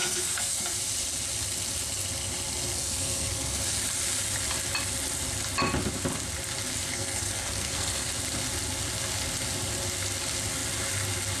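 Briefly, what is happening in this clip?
Sliced onions sizzling in a frying pan while a wooden spatula stirs and scrapes them round the pan, with many small scrapes and taps.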